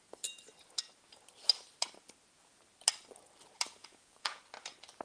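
A fork clinking and scraping against a plate while eating, in a string of short, sharp clinks at irregular intervals, some with a brief ring.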